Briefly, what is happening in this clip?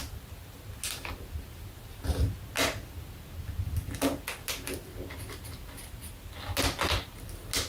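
A knife sawing through a sugar-dusted stollen on a wooden cutting board.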